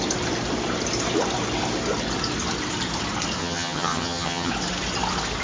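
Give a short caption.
Steady trickle of aquarium water from the tanks' filtration, with a low hum running underneath.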